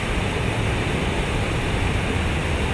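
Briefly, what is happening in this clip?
Water from a large sculptural fountain (San Francisco's Vaillancourt Fountain) pouring from its concrete tubes and splashing into the pool: a steady rushing noise.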